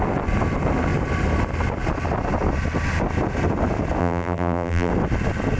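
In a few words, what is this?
tractor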